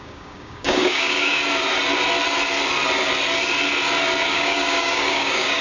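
Small four-wheeled robot's electric drive motors running: a loud, steady motor whine with a hiss that starts suddenly about a second in and cuts off abruptly near the end.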